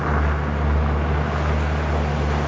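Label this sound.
vehicle engine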